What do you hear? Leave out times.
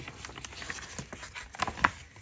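A small hand-ground Magnacut knife blade slicing through printer paper in several strokes, the paper hissing and tearing as it is cut, with crinkling as the sheet is handled. It is a paper-cutting sharpness test, and the blade comes across as sharp but not razor sharp.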